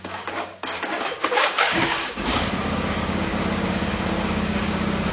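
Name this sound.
outboard engine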